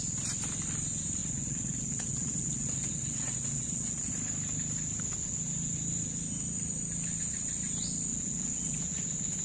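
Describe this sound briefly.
Steady, high-pitched drone of forest insects such as cicadas or crickets, held unbroken throughout, over a low steady background rumble with a few faint clicks.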